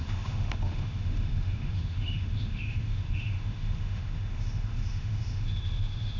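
Steady low rumbling of wind on the microphone, with small birds chirping a few times in the middle and a short, quick trill near the end.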